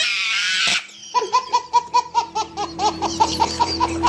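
A young child squeals high at the start, then laughs in a quick run of short giggles, about five or six a second.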